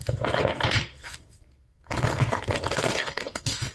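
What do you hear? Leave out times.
A deck of oracle cards being shuffled by hand: runs of quick card flicks and slides, in several bursts separated by brief pauses.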